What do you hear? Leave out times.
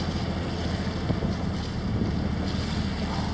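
Wind and small waves on open water.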